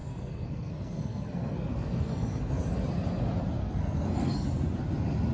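Canadian Pacific double-stack intermodal container train rolling past: a steady rumble of wheels on rail that gets a little louder about one and a half seconds in, with a few faint, brief wheel squeals.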